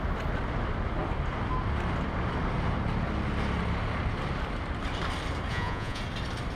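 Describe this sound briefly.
Steady city street traffic noise, cars and trucks running close by, heard from a moving bicycle.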